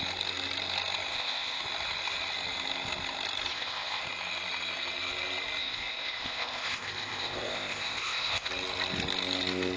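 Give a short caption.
Lego Technic 4x4's motor and plastic gear train whirring steadily with a ratcheting gear chatter as the model drives over a rough dirt path.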